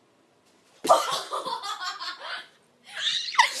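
After a second of quiet, a sudden loud burst and then a woman's squealing laughter. It dies down, and a second burst of laughter comes near the end.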